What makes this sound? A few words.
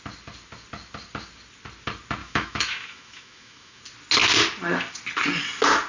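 glue bottle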